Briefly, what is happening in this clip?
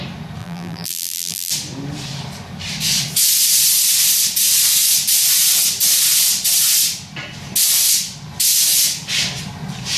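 Gravity-feed spray gun spraying paint in many short on-and-off bursts of hiss as the trigger is pulled and released.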